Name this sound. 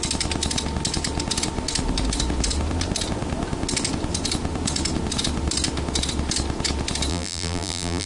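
clicks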